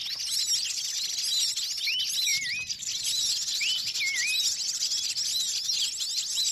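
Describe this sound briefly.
A dense chorus of many small songbirds chirping and twittering together without a break.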